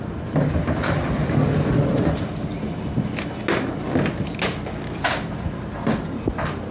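A string of short knocks and bumps with scuffing and rustling as a child climbs up the front of a kitchen refrigerator, the sharpest knocks about four and six seconds in.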